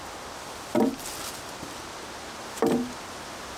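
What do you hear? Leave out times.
Short lengths of dead wood knocking against each other and the log frame as they are laid across a raised bushcraft bed.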